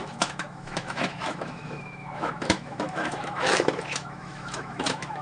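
Scattered clicks, knocks and rustles from handling plastic snake tubs, over a steady low hum.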